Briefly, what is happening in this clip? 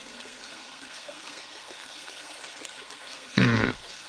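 Steady trickle of running water in a hot-spring bath.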